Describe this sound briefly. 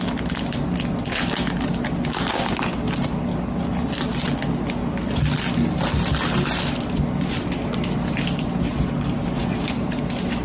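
Crinkling and crackling of a foil trading-card pack wrapper being handled, mixed with quick clicks and flicks of baseball cards being thumbed through in the hand.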